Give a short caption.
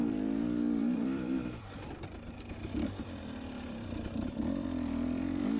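KTM 250XC single-cylinder two-stroke dirt bike engine, close up, revving up and down again and again as the throttle is worked.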